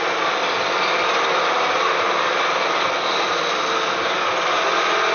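Steady mechanical noise, like an engine or machine running, with no breaks or distinct strokes.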